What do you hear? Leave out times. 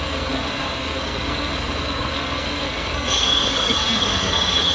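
Star SA-12/16 Swiss-type CNC lathe running with its spindles turning at 500 RPM: a steady machine hum.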